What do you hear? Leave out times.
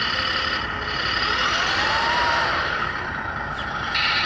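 Radio-controlled model semi-truck driving and manoeuvring with a steady high whine from its drive.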